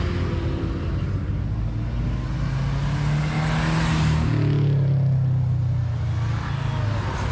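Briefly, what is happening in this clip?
Cars driving past one after another with engines running.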